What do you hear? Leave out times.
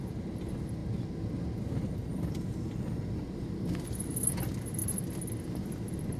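A car driving slowly along a rough dirt track, heard from inside the cabin: a steady low engine and tyre rumble, with light rattling and clinking now and then.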